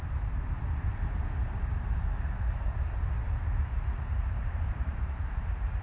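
Boeing 737's twin CFM56 turbofan engines running as the jet taxis past: a steady deep rumble with a jet hiss over it, swelling slightly midway as it passes closest.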